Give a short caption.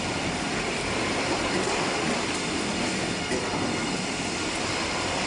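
Veneer core builder machinery running.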